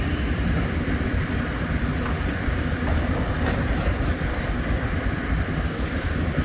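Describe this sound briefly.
Diesel engines of Hitachi Zaxis 470H hydraulic excavators and dump trucks running in a steady low rumble while they load.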